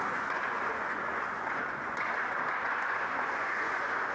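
Ice hockey play on an indoor rink: a steady hiss and scrape of skates on the ice, with a few sharp clacks of sticks and puck.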